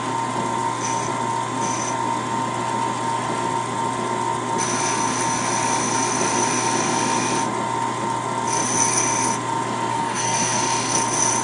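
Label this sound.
wood lathe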